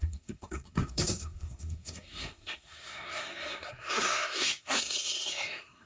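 Typing on a computer keyboard: a quick run of keystrokes for about three seconds, then a hissing noise with a few harder key strikes for about three more, stopping shortly before the end.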